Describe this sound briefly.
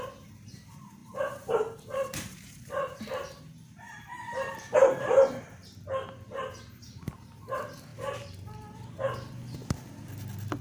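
A dog barking repeatedly in short bursts, on and off throughout.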